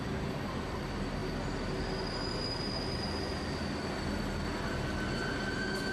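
Euregiobahn Talent diesel multiple unit pulling in along the platform, its engines and running gear giving a steady low rumble. A high, steady metallic squeal sets in about two seconds in, and a lower squeal joins it near the end.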